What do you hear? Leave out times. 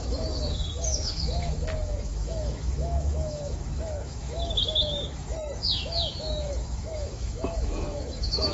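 Pigeon cooing faintly.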